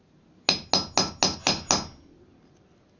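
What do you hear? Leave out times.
Hammer blows on hand-held stamping and carving tools, cutting a face into a steel hook blank on the anvil. The blows come in quick bursts of four or five ringing strikes.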